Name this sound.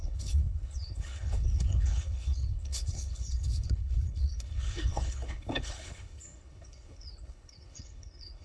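wind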